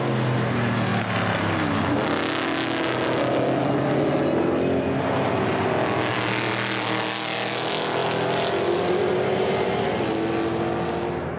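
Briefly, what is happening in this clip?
V8 racing cars running close together, their engines revving up through the gears and dropping in pitch on downshifts into corners, several engine notes overlapping throughout.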